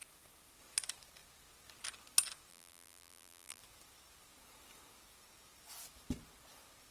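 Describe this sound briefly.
Small steel chuck parts of a Stanley 803 hand drill clicking and clinking as they are handled and fitted together.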